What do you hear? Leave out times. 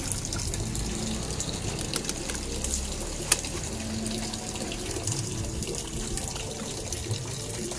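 Water running from a garden hose into a plastic tub of wash water.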